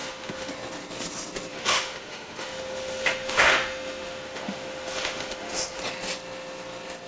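A few scattered knocks and scuffs, the loudest a short scrape a little before the middle, over a faint steady hum.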